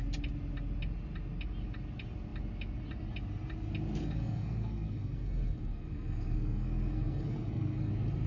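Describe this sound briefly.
Truck engine and road rumble heard from inside the cab while driving.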